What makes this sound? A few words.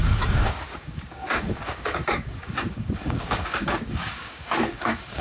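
cot frame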